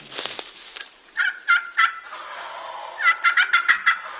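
Wild turkeys gobbling loudly, two rattling gobbles about two seconds apart, the second one longer. These are young toms (jakes) that came in to the call.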